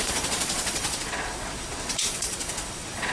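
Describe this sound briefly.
African grey parrot clicking.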